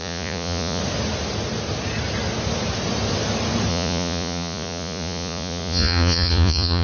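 Steady outdoor background noise with a few faint, short, high chirps like distant birds. About six seconds in, a louder rhythmic run of high ticks over a low rumble begins.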